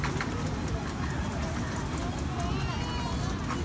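A small amusement-park ride-on train rolling along its track, with a few irregular clacks from its wheels over a steady low rumble. Voices can be heard faintly in the background.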